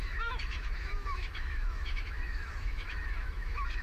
Stone Cottages, Woodbridge, UK - Belpers Lagoon soundscape ... late evening ...
Belpers Lagoon soundscape ... late evening ... RSPB Havergate Island ... fixed parabolic to minidisk ... calls from ... herring gull ... black-headed gull ... sandwich tern ... avocet ... redshank ... oystercatcher ... dunlin ... snipe ... ringed plover ... mallard ... shelduck ... canada goose ... background noise from shipping and planes ...
21 April 2005, ~20:00